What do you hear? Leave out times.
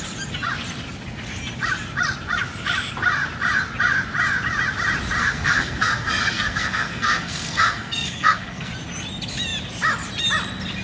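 A large flock of blackbirds calling together.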